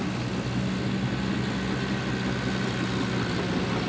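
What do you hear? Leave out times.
Caterpillar crawler dozer's diesel engine running steadily.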